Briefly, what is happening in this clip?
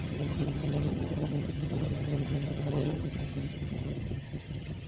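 Motorcycle engine running while riding over a rough dirt track, with a low rumble and wind noise on the microphone.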